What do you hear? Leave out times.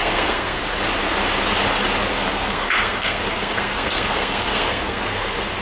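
Spoons and chopsticks clinking now and then against ceramic bowls during a meal, a handful of short sharp clicks over a steady rushing hiss.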